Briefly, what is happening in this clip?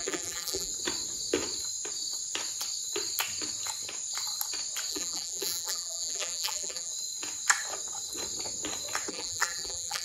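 Close-miked eating of pork ear: soft chewing and lip smacking, heard as a string of irregular small wet clicks and snaps.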